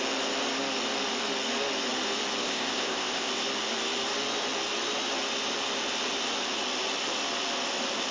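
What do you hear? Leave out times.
Multirotor drone's electric motors and propellers whining steadily, heard loud through the drone's own onboard camera.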